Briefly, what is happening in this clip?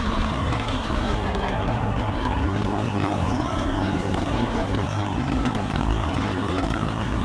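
Racing kart's single-cylinder engine running hard at high revs around a dirt oval.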